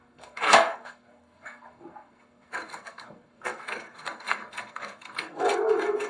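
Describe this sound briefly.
Bar clamps and boards handled during a panel glue-up.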